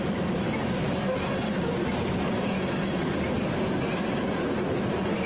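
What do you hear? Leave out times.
Covered hopper cars of a freight train rolling past close by: a steady, loud rumble of steel wheels on the rails.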